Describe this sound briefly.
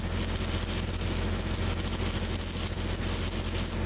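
Stick (shielded metal arc) welding on 4-inch steel pipe: the electrode's arc crackling and sizzling steadily, over a steady low hum.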